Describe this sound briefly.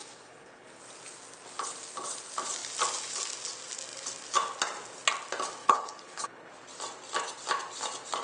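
Hot mustard oil sizzling in a stainless steel mixing bowl.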